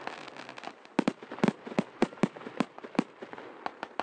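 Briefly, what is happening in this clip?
Fireworks display.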